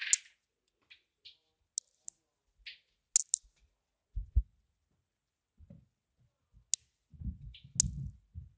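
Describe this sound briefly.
Soft, irregular footstep thuds on a wooden floor and stairs.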